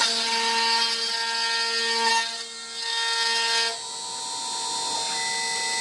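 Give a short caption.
CNC router spindle running steadily as its bit carves a wooden column turning on a rotary axis, a whining machine tone that changes abruptly several times.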